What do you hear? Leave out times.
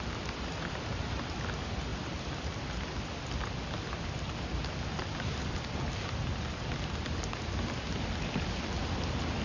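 Steady hiss of water.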